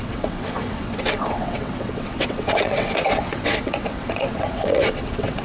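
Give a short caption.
A pointed awl punching pilot holes through the thin steel wall of a tin can: sharp, irregular metallic clicks and crunches, some coming in quick runs.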